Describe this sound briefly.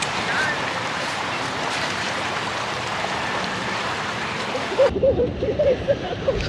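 Steady rush of a fast, shallow river running over a gravel riffle.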